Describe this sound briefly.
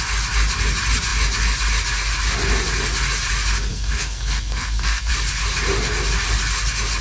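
Soft pastel being worked across paper: a quiet, dry scratching and rubbing of colouring strokes.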